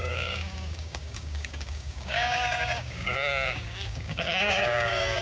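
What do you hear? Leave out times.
A flock of Zwartbles ewes bleating again and again, many wavering calls one after another and sometimes overlapping, as they call for their feed.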